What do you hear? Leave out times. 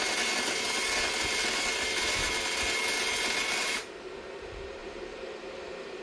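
Stahlwerk MIG 135 M IGBT inverter welder running flux-core wire on scrap steel.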